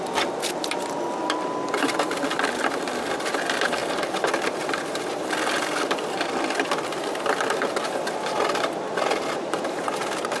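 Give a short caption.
Scrubbing and scraping inside a plastic IBC tote: a dense, irregular stream of scratches and knocks.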